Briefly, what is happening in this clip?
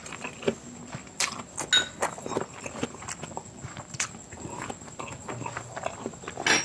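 Close-up eating sounds of quail balut: irregular clicks and taps of eggshell and a metal spoon.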